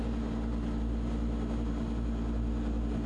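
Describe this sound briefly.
American Standard heat pump outdoor unit running: its three-blade fan whooshes steadily over a constant electrical hum.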